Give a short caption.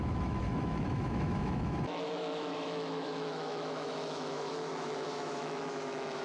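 Racing boat engines running at speed. First a loud, steady low rumble.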